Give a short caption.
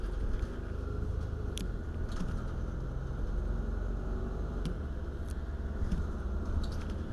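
Iveco Urbanway 12 city bus running while stopped.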